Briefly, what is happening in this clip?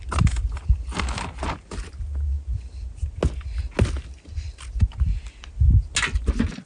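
Dry slabs of dung fuel handled and dropped into a metal bucket.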